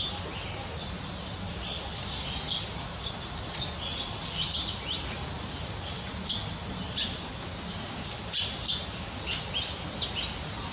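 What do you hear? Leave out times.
A steady, high-pitched insect chorus.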